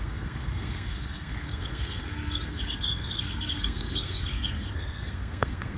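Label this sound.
bird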